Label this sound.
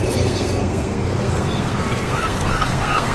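water ambience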